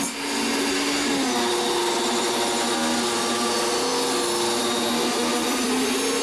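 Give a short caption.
DeWalt jobsite table saw running and ripping hardwood boards, its motor whine dipping and recovering in pitch as the blade takes each cut.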